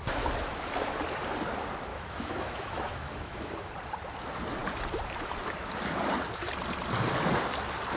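Small waves washing and trickling over rocks at the water's edge: a steady rushing splash with little crackles in it, swelling a little past the middle.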